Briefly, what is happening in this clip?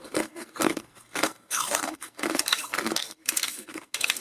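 Ice cubes crunched and cracked between the teeth, a rapid string of sharp cracks, with a metal spoon clinking on the ice and bowl.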